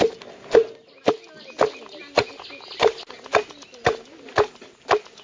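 Steady rhythmic chopping, about two strokes a second, each stroke a sharp knock with a short metallic ring.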